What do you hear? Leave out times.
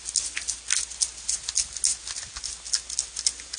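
A cat licking puree from a squeeze-tube treat.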